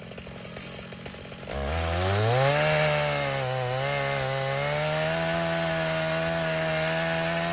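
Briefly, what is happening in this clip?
Stihl MS 881 two-stroke chainsaw on a chainsaw mill ripping through white oak at full throttle, its pitch dipping several times as the cut loads the engine.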